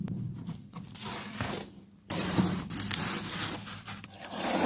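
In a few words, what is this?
packing tape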